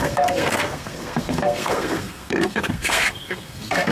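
Long-handled metal spatula scraping and stirring diced peppers and carrots in a large aluminium pan: a run of irregular scrapes and knocks, some with a brief metallic ring.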